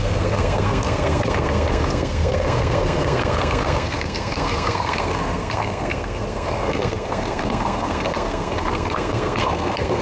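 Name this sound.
model train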